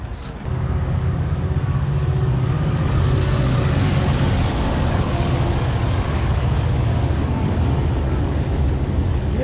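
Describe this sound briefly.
Road traffic passing.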